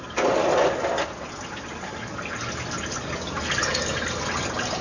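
Engine coolant running out of the open freeze-plug hole in a 4BT Cummins block: a sudden gush about half a second in, settling into a steady pouring flow. The freeze plug has just been knocked out to fit a block heater.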